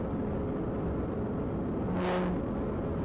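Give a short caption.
Police cruiser driving flat out at about 120 mph: steady, loud engine, tyre and wind noise as heard from inside the car.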